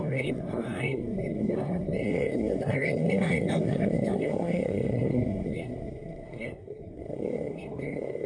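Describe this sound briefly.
Racing kart engine idling steadily, with children's voices over it.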